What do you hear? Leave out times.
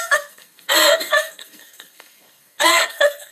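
A person laughing in short, high-pitched giggling bursts.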